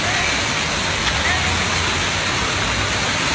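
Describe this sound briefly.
Steady outdoor background noise: a low, even hum under a constant hiss, with no distinct events.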